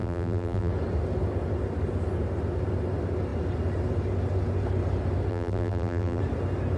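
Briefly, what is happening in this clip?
Metrolink MP36 diesel locomotive and its train approaching, the low engine rumble growing slowly louder.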